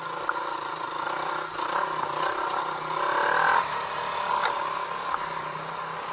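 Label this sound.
dirt bike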